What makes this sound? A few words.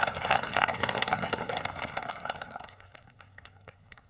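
applause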